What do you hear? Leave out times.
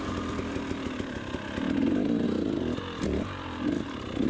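Dirt bike engine being ridden.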